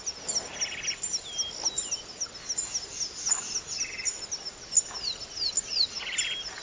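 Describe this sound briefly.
Bush ambience: a bird calls over and over at an even pace, a longer note alternating with shorter ones, over a high steady trill.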